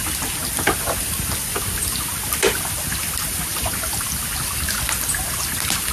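Wood campfire crackling faintly, with scattered sharp pops, the loudest about two and a half seconds in and a cluster near the end, over a steady low hiss.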